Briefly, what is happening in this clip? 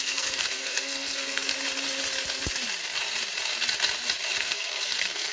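Small electric blade coffee grinder grinding dried Glass Gem corn kernels into cornmeal: a loud motor whine with the kernels rattling inside.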